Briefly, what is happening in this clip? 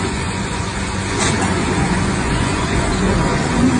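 Selexx Pal CNC router running, a steady machine noise.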